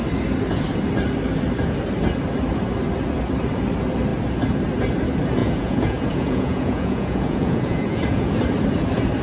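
Passenger train running steadily along the line, heard from on board as an even rumble of wheels and track with a few faint clicks.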